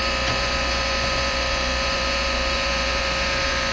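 Output of a homemade VLF loop-antenna receiver: a steady mains hum with many fixed overtones over a hiss, unchanging throughout. It is interference from the house wiring and the nearby DVD recorder's motors and solenoids, which remains even with the box loop nulled for minimum hum.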